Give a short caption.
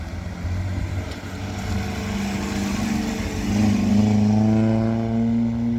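Engines of classic rally cars running.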